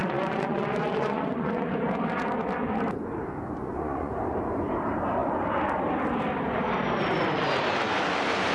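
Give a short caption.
Mitsubishi F-2 fighter's General Electric F110 turbofan roaring loudly through its display manoeuvres.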